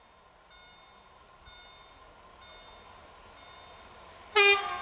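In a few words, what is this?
level crossing bell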